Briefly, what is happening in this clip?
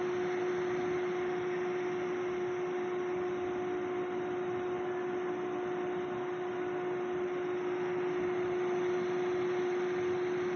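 Steady running of a WPC decking single-screw extrusion line: a constant machine hum with a steady mid-pitched tone over a dense rushing noise.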